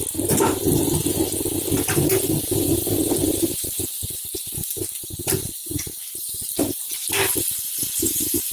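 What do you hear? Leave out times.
Sawi greens and tempe simmering in a little liquid in an aluminium wok, with faint, irregular bubbling and popping.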